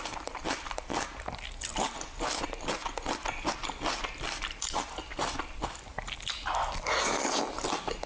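Close-up wet mouth sounds of eating soft cooked leafy greens: many sharp, moist chewing clicks, with a longer slurp about six and a half seconds in as a saucy strand is sucked in.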